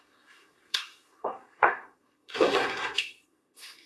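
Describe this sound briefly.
Close-miked wet eating sounds of a chicken bone being sucked and chewed: scattered sharp clicks and smacks.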